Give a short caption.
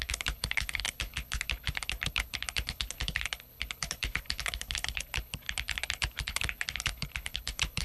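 Continuous typing on a 60% mechanical keyboard: Moondrop Tessence switches on an aluminium plate and DZ60RGB PCB in a 3D-printed PETG case, under MT3 keycaps, with stabilizers the builder says still need tuning.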